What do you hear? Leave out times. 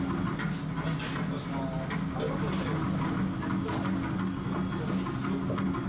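Taiko drumming over a steady low hum.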